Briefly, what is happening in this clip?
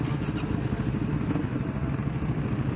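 Supermoto motorcycles' single-cylinder engines idling together, a steady, fast low pulsing with no revving.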